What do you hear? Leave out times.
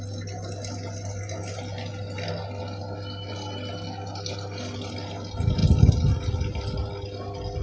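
Samsung 7 kg top-load washing machine filling.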